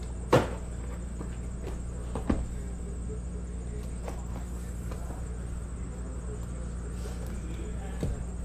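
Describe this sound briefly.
Plastic shrink wrap being picked at and peeled off a cardboard trading-card hobby box: scattered crinkles and small clicks from the hands and box. A steady low electrical hum runs underneath.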